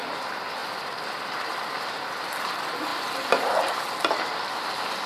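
Paneer cubes and chilli masala sizzling in a nonstick frying pan as they are stirred together, with a slotted metal spatula scraping and knocking against the pan; the sharpest knocks come about three and a half and four and a quarter seconds in.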